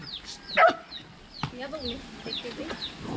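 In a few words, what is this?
dog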